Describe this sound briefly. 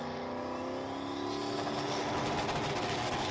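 Turbocharged 5.3-litre LC9 V8 of a drag-racing AMX Javelin. It starts with a loud, uneven low rumble.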